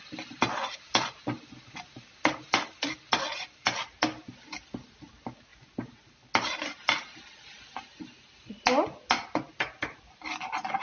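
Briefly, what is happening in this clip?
Metal spoon stirring and scraping a thick paste of ground ginger, garlic and green chilli around a metal frying pan, with rapid clinks and scrapes against the pan and a sizzle underneath. The paste is being sautéed until its raw smell goes.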